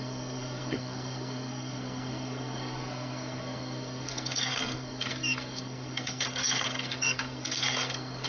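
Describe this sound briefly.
Vending machine humming steadily.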